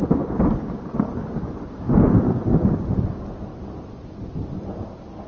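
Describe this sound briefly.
A thunderclap with a deep rolling rumble.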